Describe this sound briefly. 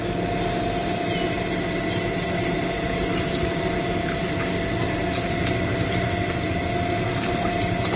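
Water running from a water tank's tap and splashing onto a wet concrete floor as hands are washed under it. A steady hum runs underneath, with a few faint clicks.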